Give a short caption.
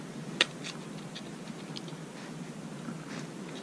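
Small clicks and ticks of a DDR3 laptop memory stick being pressed into a MacBook Pro's RAM slot.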